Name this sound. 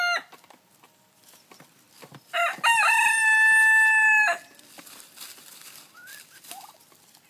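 rooster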